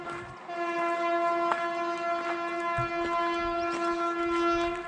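A train horn sounding one long, steady note, getting louder about half a second in and cutting off near the end.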